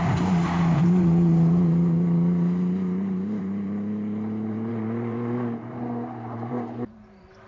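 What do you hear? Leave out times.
BMW E36 saloon's engine revving hard, its pitch climbing and dropping with throttle and gear changes, with tyre squeal as the car slides.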